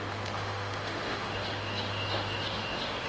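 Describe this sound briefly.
Steady rush of a shallow, rocky stream riffle.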